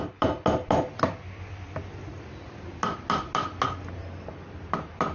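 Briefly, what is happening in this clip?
Wooden mallet striking the plastic handle of a wood chisel as it cuts into wood, in quick runs of about four to eight knocks with short pauses between them.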